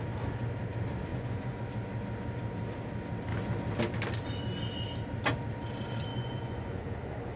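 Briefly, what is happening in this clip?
General Motors diesel engine of an ex-CIE A class locomotive running steadily at low power, heard from inside the cab as it moves slowly. A few short clicks and knocks sound over the engine.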